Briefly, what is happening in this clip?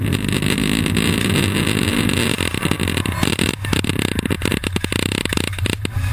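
Supercharged engine of a Mk II Volkswagen Golf GTI race car running hard at racing speed, heard from inside the stripped cabin, its revs climbing through the gears.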